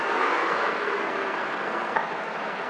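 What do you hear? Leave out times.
Yamaha Majesty 250C scooter's single-cylinder four-stroke engine, with an aftermarket muffler, idling and revved.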